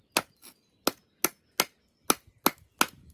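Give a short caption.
Kitchen knife being driven into a piece of hard wood.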